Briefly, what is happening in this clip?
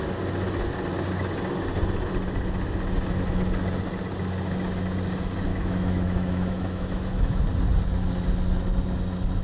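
Rice combine harvester's diesel engine running steadily, its low hum pulsing in a regular beat.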